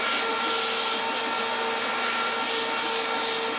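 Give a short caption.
PhlatPrinter MKII CNC router cutting foam sheet: the spindle motor runs with a steady whine as the bit cuts out RC plane parts.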